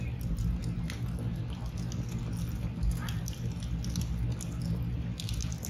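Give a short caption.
Wood fire crackling in a steel fire pit, a log burning on embers: irregular sharp pops and snaps over a low steady hum.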